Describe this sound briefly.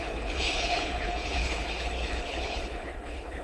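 MF67 metro train running as it pulls out of the station into the tunnel.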